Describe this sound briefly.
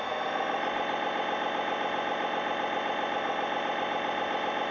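1/14-scale RC wheeled excavator (Lesu ET30H) running: a steady, engine-like drone with a buzzy whine.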